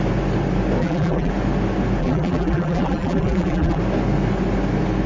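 Steady background hum with an even hiss, unchanging throughout: constant room or equipment noise with no other events.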